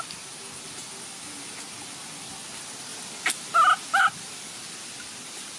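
Baby macaque crying: short high-pitched calls, one just after the start and two in quick succession about three and a half seconds in, over a steady background hiss, with a sharp click just before the pair.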